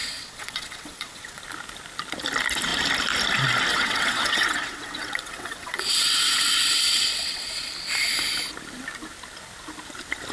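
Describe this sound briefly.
Scuba diver breathing underwater through a regulator, heard faintly.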